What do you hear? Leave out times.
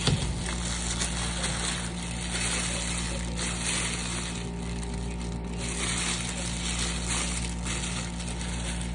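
Disposable plastic gloves crinkling as hands handle slices of banana-oat bread.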